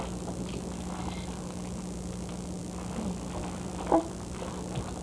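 Steady low hum and hiss, with faint rustling and soft handling sounds and a brief voice sound about four seconds in.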